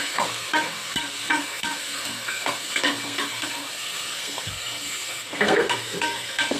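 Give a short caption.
Onions, green chillies, tomato and curry leaves sizzling in hot oil in a metal pressure cooker pan, with a slotted metal spatula scraping and knocking against the pan as they are stirred.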